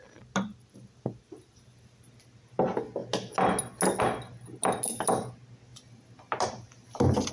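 A run of sharp clinks and knocks: a glass test tube and its metal holder striking a wooden test tube rack as the tube is set in. A single click comes about half a second in, most of the clinks fall in the second half, and a faint low hum runs underneath.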